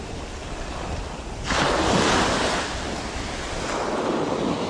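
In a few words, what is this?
ocean waves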